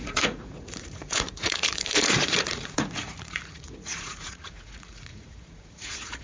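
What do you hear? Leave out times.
Slime being squeezed out of plastic piping bags and stretched by hand: crinkling plastic and sticky slime sounds in irregular bursts.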